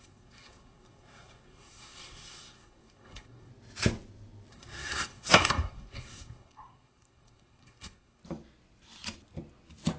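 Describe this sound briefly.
A netted melon handled and cut with a kitchen knife on a wooden cutting board.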